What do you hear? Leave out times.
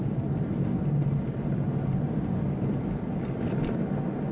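Inside the cabin of a Mazda2 (Demio), its 1.5-litre diesel engine runs under the steady hum of tyres and road noise while driving on a mountain road.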